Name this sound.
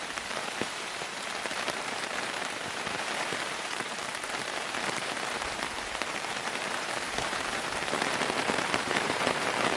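rain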